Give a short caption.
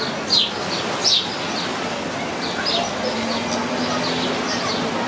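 Birds chirping over and over.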